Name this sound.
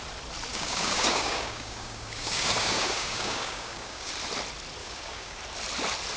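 ocean waves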